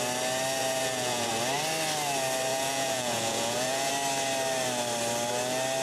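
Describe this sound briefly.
A gasoline chainsaw running and cutting into a tree trunk.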